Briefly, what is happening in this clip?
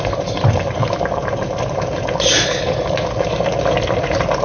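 Tilapia in tomato and chili sauce boiling hard in a pot, a steady dense bubbling.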